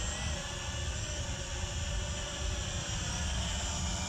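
Small quadcopter drone (SNAPTAIN SP500) flying, its propeller motors giving a steady, many-toned high whine over a low, uneven rumble.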